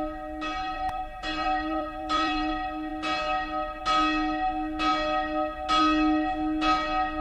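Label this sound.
church bell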